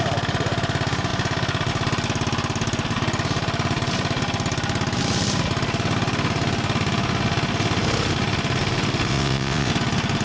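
Mini bike's small single-cylinder engine idling steadily, a fast even putter.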